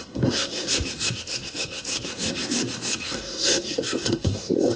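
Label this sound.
cloth wiping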